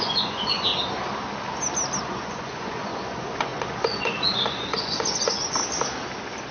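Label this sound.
nuthatch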